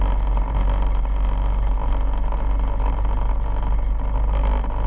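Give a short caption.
Quad bike engine running steadily as the bike rides along a dirt track, heard close up from the bike's front, under a heavy low rumble.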